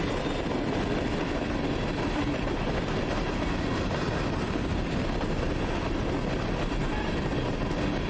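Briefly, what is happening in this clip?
CSX freight train's open-top hopper cars rolling past: a steady, unbroken noise of steel wheels on rail.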